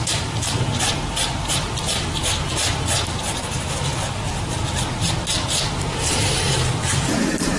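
Bird-feather quill pen scratching and tapping on a painted surface in quick, irregular, faint strokes, over a low hum.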